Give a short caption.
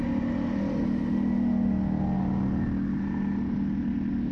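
Off-road vehicle engine running at a fairly steady speed, its hum shifting a little in pitch, over a constant low rumble.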